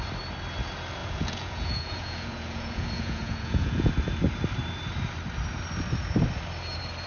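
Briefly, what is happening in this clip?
Aircraft tow tractor's engine running steadily as it pulls a Boeing 737-800 slowly along the apron, with irregular low thumps and faint short high chirps over the top.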